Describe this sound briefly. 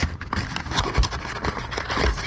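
Small cardboard product box being opened and handled: flaps and an inner sleeve scraping and sliding, paper tearing and rustling, with many small clicks and knocks.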